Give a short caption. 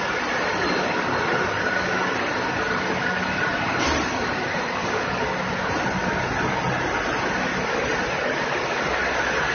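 Continuous frying line machinery running: a steady mechanical rumble and clatter of motors and conveyor belts.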